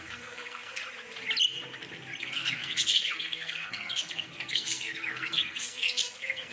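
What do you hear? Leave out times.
A group of budgerigars chattering, with a dense run of quick chirps, warbles and squawks throughout.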